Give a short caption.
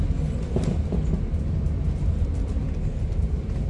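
Onboard sound of a Scania N250UD double-decker bus on the move: its five-cylinder diesel engine runs with a steady low rumble and a faint whine that rises and falls in pitch with road speed, plus occasional light rattles from the interior.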